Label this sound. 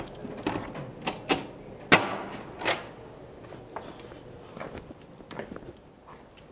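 clatter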